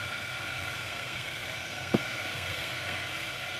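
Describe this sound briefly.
Craft heat gun blowing steadily, drying paint and paste on a tin, with a couple of light clicks.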